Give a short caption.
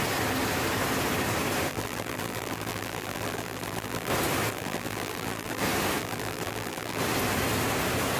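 Steady rain falling on a tin roof: an even, unbroken hiss with no single drops or knocks standing out.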